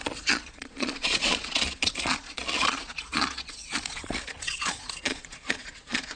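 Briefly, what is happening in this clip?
Hard ice crunching, with many sharp cracks in quick, uneven succession.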